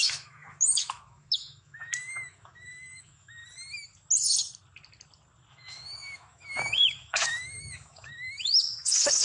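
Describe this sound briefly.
Infant macaque screaming in repeated high-pitched shrieks that come in bursts with short pauses, typical distress calls.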